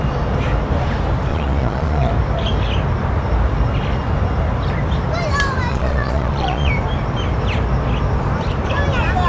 光復賞鳥綠地, Banqiao Dist., New Taipei City - Child and mother
In Riverside Park, Child and mother, Children are learning to roller blading, Traffic Sound, Firecrackers
Zoom H4n+Rode NT4
New Taipei City, Taiwan, 19 January, 14:51